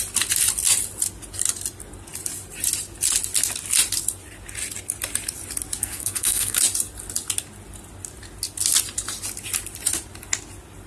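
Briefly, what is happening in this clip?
Thin plastic sticker sheet crinkling and crackling as it is handled, in short irregular rustles with quieter gaps between.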